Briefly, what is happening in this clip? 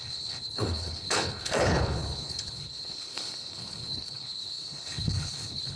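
Knocks and thuds, like steps on a wooden stage.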